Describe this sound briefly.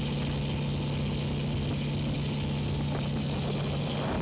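A river ferry's diesel engine running with a steady low drone.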